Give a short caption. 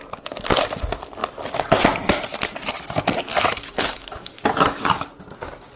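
Trading-card packaging being handled and opened: irregular crinkling of foil and plastic wrappers with clicks and light knocks against cardboard.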